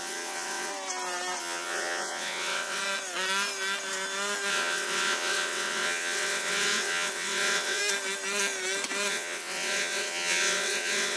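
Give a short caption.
Petrol brush cutter running at high speed while cutting grass and ferns.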